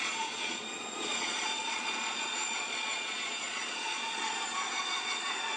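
Harbor Freight bandsaw running and cutting a thin plywood sheet: a steady, high whine from the motor and blade over the rasp of the cut.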